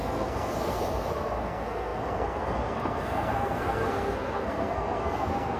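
Running sound inside a Tokyo Waterfront Area Rapid Transit 70-000 series renewed train under way: a steady rumble of wheels on rail, with faint high tones coming in about halfway through.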